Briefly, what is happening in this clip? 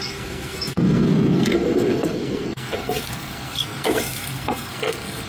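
An air fryer's plastic basket drawer being slid along its rails.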